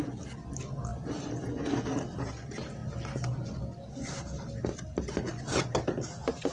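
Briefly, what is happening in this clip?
Handling noise from an old TV circuit board with a metal-cased tuner module being turned over in the hand.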